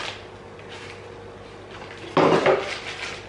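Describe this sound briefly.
Handling noise as a brass candle holder is unpacked from its small cardboard box and plastic wrapping: rustling with light clinks of the metal parts, in a few short bursts.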